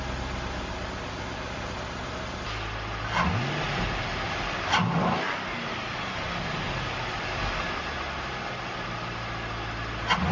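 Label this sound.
car engine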